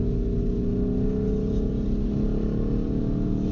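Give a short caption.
Car engine heard from inside the cabin on a track lap, its revs climbing steadily under acceleration.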